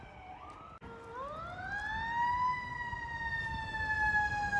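Fire engine siren wailing. It drops in pitch at first, winds up again about a second in, then slides slowly down. The siren and the engine's low rumble grow louder toward the end as the fire engine approaches.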